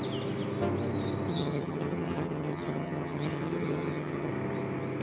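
Soft stirring of tomatoes and onions in a non-stick kadai with a wooden spatula, over a steady low hum, with birds chirping and trilling in the background.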